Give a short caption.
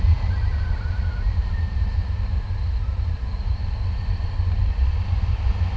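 Wind buffeting an action camera's microphone in paraglider flight: a steady, deep rumble of wind noise with small swells in strength.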